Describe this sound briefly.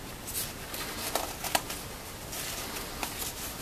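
Quilted nylon coat fabric rustling and crinkling as it is handled, with a few sharper clicks.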